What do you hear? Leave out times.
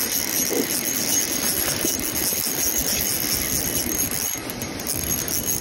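A spinning reel being cranked through a steady retrieve, a soft, even mechanical rattle over outdoor background noise.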